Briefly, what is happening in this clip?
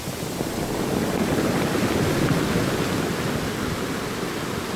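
Sea waves washing in.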